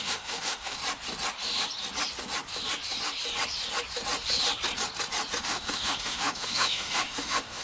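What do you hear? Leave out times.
Bow saw cutting through a thin branch in quick, even back-and-forth strokes.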